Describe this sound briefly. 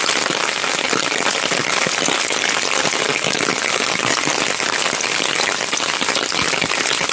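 Steady rain falling on water-covered paving, a dense patter of drops hitting the puddled surface.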